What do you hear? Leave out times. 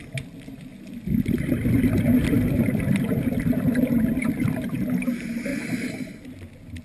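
Scuba diver breathing through a regulator, heard underwater: long bubbling rumbles of exhaled air alternate with short hissing inhalations, four breath cycles in a steady rhythm.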